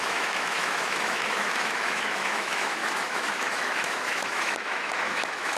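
A large audience applauding steadily, with single sharp claps close by standing out from about two-thirds of the way in, a few a second.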